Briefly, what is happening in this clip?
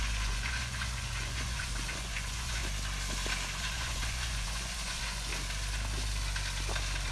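Dump truck's diesel engine running steadily as the truck creeps along with its bed raised, tailgate-spreading gravel. Small stones patter and crunch as they pour out onto the driveway.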